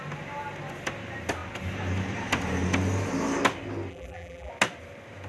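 Dough balls being rounded by hand and set down on a hard worktable, giving about six sharp knocks at irregular intervals.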